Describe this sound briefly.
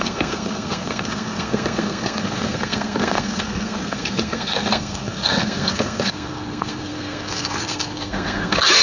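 A cordless drill motor runs in two loud bursts with a steady whine.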